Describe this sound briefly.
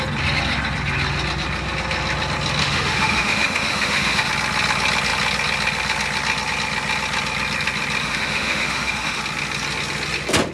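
Ford 6.9 L IDI V8 diesel with an added turbo idling steadily, freshly fired up on starting fluid because its glow plugs don't work.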